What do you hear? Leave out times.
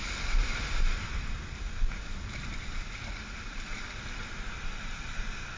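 Wind buffeting the microphone in uneven gusts, over the steady wash of surf breaking and running up the beach.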